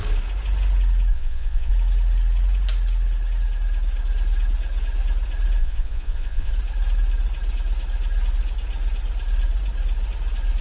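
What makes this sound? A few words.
car engine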